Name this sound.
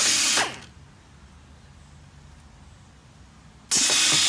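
screwdriver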